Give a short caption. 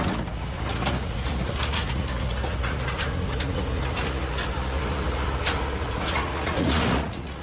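Diesel engines of a Bobcat mini excavator and a Bobcat T190 compact track loader running steadily while they break up and move concrete driveway slabs, with repeated clanks and scrapes of steel buckets on concrete.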